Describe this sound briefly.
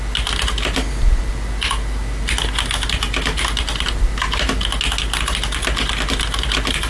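Touch-typing at about 60 words a minute on a Cherry G80-3000S tenkeyless mechanical keyboard with tactile, non-clicky Cherry MX Brown switches, PCB-mounted with no plate. A dense, even run of key strokes.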